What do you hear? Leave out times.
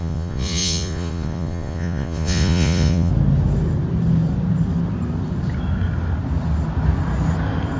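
A steady low rumble of background noise.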